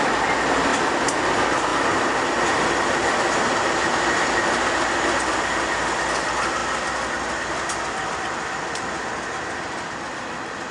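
BNSF diesel freight train of empty intermodal cars passing close by: a steady loud noise of locomotives, wheels and cars on the rails, with a few light clacks. It fades gradually over the second half as the locomotives draw away.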